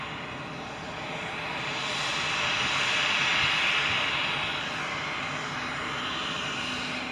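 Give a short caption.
Cessna 560XL Citation Excel's twin Pratt & Whitney Canada PW545 turbofans running at taxi power as the jet rolls along the taxiway.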